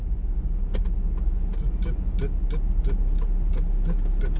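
Car interior noise while driving: a steady low rumble of engine and road, with scattered light ticks and clicks over it.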